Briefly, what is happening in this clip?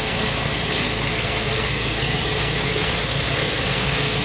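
Pressure washer running steadily: a constant engine hum under the loud hiss of high-pressure water jetting from a rotary surface cleaner onto concrete.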